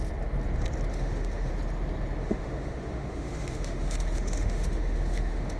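Steady low rumble of a truck engine running, with faint scattered crackling and small clicks as self-fusing rubber splicing tape is unrolled and its backing liner pulled off.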